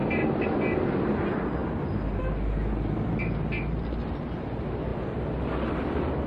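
Steady road traffic noise, with a heavier low rumble from a passing vehicle about two to four seconds in.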